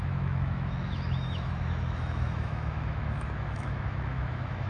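Steady low hum of distant city traffic, with a few short high bird chirps about a second in.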